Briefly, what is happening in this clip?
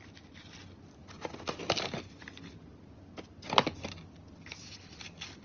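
Soybean sprouts tipped from a mesh strainer into a cast-iron pan.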